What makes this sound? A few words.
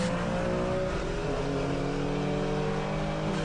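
car engine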